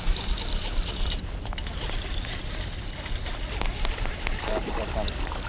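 Baitcasting reel being cranked, with scattered light clicks, as a small bass is reeled in and splashes at the surface near the bank; a steady low wind rumble sits on the microphone.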